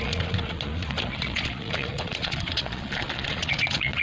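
Scattered light clicks and taps of small metal engine parts being handled while a motorcycle's valves are oiled and refitted, with a faint steady tone in the first half.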